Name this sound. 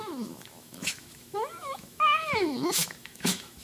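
dog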